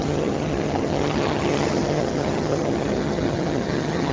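Ocean surf breaking and washing up the beach in a steady wash of noise.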